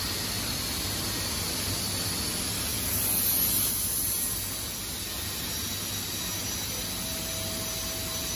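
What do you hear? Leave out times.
Steady hum and hiss of door assembly line machinery running, with no single sound standing out.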